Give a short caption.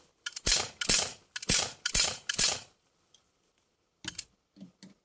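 Rapid shots from a CO2-powered BB pistol: about twenty sharp cracks in quick, irregular strings.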